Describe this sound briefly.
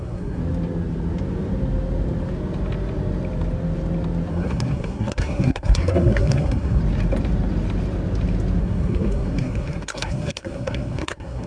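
A car driving: steady engine and road rumble, the engine's pitch rising and falling as the speed changes, with a few short knocks and rattles along the way.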